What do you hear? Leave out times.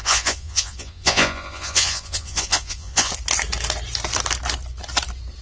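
Plastic wrapper of an Upper Deck hockey card pack crinkling and tearing as it is ripped open and the cards pulled out, a run of short, sharp rustles.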